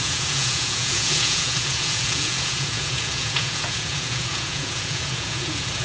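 Sweet and sour pork ingredients sizzling steadily in a frying pan as they are stir-fried, with one light tap about three and a half seconds in.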